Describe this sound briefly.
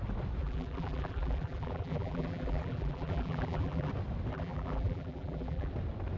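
Wind buffeting the microphone of a moving motorcycle, over the low rumble of its engine.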